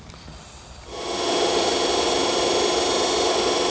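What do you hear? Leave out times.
NetGain Warp 11 brushed DC electric motor spun unloaded on a 12-volt battery.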